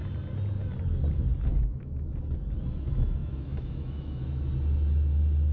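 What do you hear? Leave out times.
Car engine and road rumble heard from inside the moving car's cabin.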